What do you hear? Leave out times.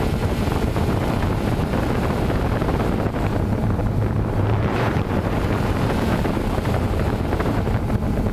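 Quadcopter drone's motors and propellers running with a steady, loud hum, heard through the camera mounted on the drone itself, with wind noise on the microphone.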